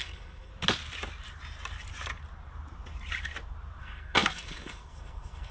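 Sticks being snapped by hand: two sharp cracks, the first about half a second in and the second about four seconds in, with lighter crackling and rustling between.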